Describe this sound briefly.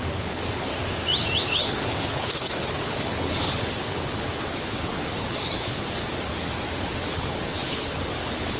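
Small songbirds chirping over a steady background hiss.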